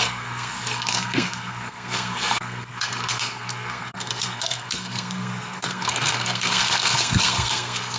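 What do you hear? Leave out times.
Plastic packaging rustling and crinkling in irregular bursts as a plastic mailer pouch is opened and a clear plastic bag is unwrapped, over a low steady hum.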